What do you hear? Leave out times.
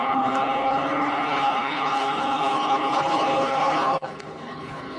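Snowmobile engine held at high revs while the sled skims across open water, a steady high whine.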